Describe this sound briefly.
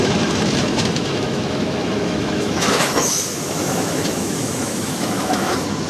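Container wagons of an intermodal freight train rolling past close by: a steady rumble and rattle of wheels on rail with occasional sharp knocks.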